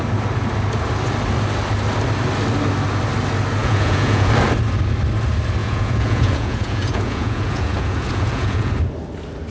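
Heavy engine running steadily with a deep hum and a broad mechanical noise; the level drops suddenly about eight and a half seconds in.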